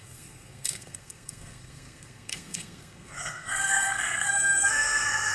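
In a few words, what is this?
rooster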